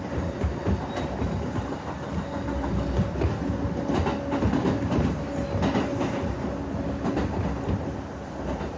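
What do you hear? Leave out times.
Kintetsu 8600 series electric train running.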